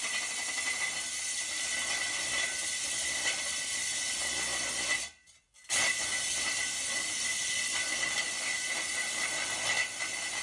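DeWalt cordless rotary hammer drill running a red core bit into the wall, with a steady high whine, as the flue hole is started. It runs for about five and a half seconds, stops briefly about halfway, then runs again until just before the end.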